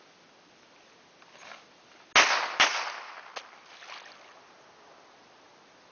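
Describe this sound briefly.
Two sharp gunshot-like bangs.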